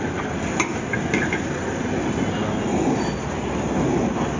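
Steady roaring din of a roadside chapati stall: open gas burner flames and passing street traffic, with a couple of sharp clicks about a second and a half and a second in.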